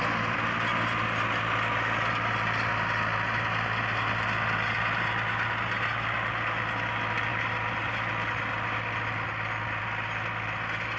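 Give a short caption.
Fiat 480 tractor's diesel engine running steadily under load while pulling a rotavator through dry soil. The sound slowly fades as the tractor moves away.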